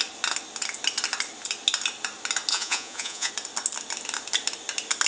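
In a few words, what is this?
frying food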